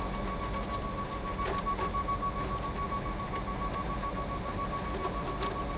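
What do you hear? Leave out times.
Concrete mixer truck's diesel engine running low, heard from inside the cab, with a steady high-pitched tone sounding over it throughout.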